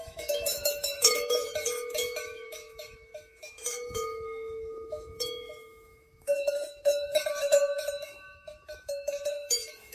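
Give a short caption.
Cowbells on grazing cows' necks clanking irregularly as the animals move their heads, each strike leaving a ringing metallic tone.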